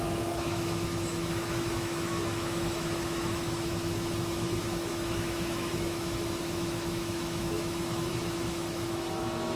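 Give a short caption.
CNC milling machine cutting a metal billet under flooding coolant: a steady machine whine over a low rumble.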